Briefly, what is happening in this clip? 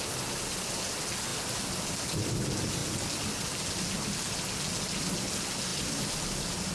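Steady heavy rain.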